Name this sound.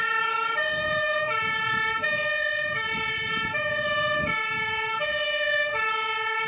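siren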